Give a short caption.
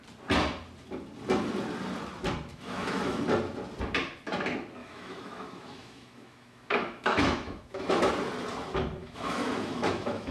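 Makita compound miter saw handled by hand with its motor off: sharp clunks and knocks, with stretches of scraping and rattling as the head is pulled down and raised and the turntable is swung.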